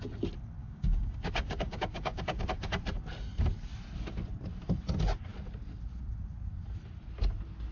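A plastic cooler strapped down with webbing is rocked by hand, giving a fast rattle of clicks for about two seconds and then a few single knocks.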